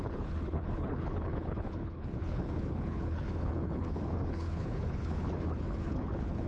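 Small fishing boat's motor running steadily while under way, a constant low hum, with wind buffeting the microphone and water rushing along the hull.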